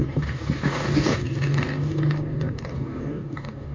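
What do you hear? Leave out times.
Plastic-wrapped cloth suit packets rustling and crinkling as they are handled and pulled from a cardboard box.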